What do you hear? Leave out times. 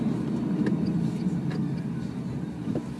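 Renault ZOE electric car driving, heard from inside the cabin.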